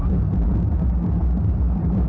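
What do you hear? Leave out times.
Din of a street procession: a loud, steady deep rumble with nothing distinct standing out.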